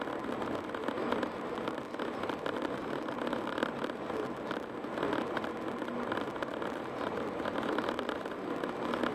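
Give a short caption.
Steady road noise of a car cruising at highway speed: an even rush of tyres on asphalt and passing air, with no distinct engine note and no separate events.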